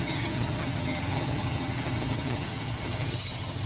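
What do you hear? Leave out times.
Diesel freight locomotives (a GE D9-44CW leading an EMD SD70M-2) sounding the air horn for a grade crossing.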